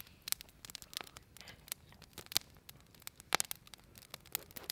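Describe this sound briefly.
Wood campfire crackling, with irregular sharp pops, a few of them louder than the rest.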